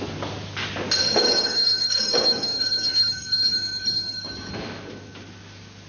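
A high bell rings about a second in, its clear ringing tone lingering for about three seconds before fading, with light knocks of movement on the stage floor.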